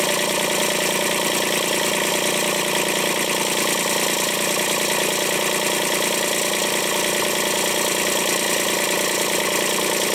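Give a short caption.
Kubota D850 three-cylinder diesel engine, freshly tuned up, running steadily at an even idle.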